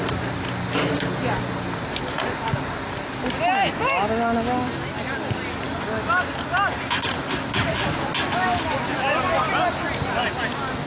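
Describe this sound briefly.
Shouted calls from voices across an outdoor soccer field during play, short and scattered.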